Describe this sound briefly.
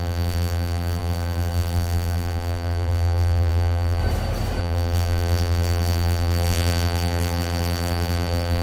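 Korail diesel locomotive hauling a passenger train as it pulls slowly into a station, its engine giving a steady low drone.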